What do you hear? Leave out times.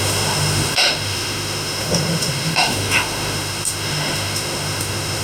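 Battered chicken pieces frying in a wok of hot oil on low heat: faint, scattered crackles and pops.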